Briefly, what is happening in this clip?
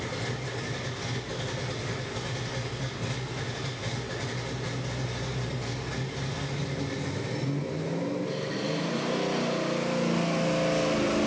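Ford 427 Windsor stroker small-block V8, carbureted with a hydraulic roller cam, running on an engine dyno: it idles steadily.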